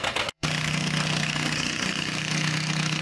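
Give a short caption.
Antique farm tractor engines working under load while pulling a weight sled, in several clips joined by abrupt cuts.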